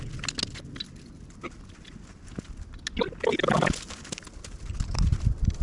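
Crackling and rustling of dry pine straw and leaves being trodden on and handled close by, with a louder rustle about three and a half seconds in and a low rumble near the end.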